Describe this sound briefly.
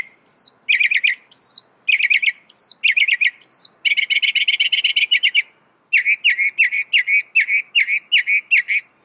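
Northern mockingbird singing: a string of varied phrases, each made of one note type repeated several times before it switches to the next.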